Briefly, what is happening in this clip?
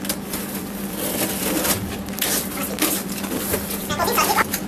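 Sped-up rustling, scraping and tapping of a cardboard shipping box being opened, packing tape slit with a box cutter and the flaps pulled back.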